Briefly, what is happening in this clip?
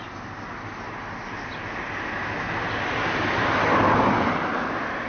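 Road traffic on a street.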